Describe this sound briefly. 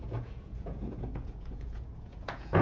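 Tarot cards handled and shuffled by hand on a cloth-covered table: soft rubbing and light taps of cards.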